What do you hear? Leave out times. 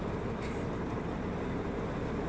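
Boat engine running steadily, a constant low hum with engine noise beneath it.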